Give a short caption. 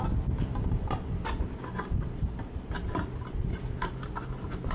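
Tip of a metal spoon pressed and worked around the rim of a tin can lid to cut it open: irregular metallic scraping and sharp clicks as the spoon bites into the thin lid.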